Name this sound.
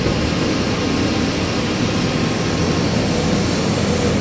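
drilling rig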